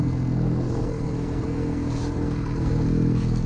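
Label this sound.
snowmobile engine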